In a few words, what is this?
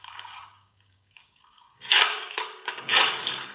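rustling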